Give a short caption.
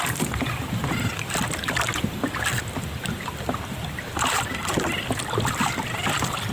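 Water lapping against the hull of a small drifting outrigger canoe.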